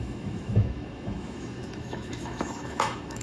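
Rigid plastic clamshell blister pack being worked open by hand: a soft thump about half a second in, a sharp click about two and a half seconds in, then a run of small plastic clicks and crackles near the end.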